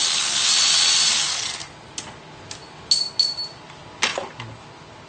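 Cordless electric ratchet running for about two seconds, spinning a compressor mounting bolt loose, then two short bursts. A few metal clicks follow.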